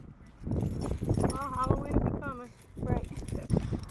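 Indistinct talking, with a few low knocks in between.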